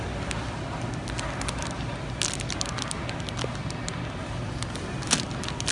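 Clear cellophane wrapping on marshmallow candy pops crinkling and crackling as it is handled, in irregular crackles that are loudest about two and a half seconds and five and a half seconds in, over a steady low hum.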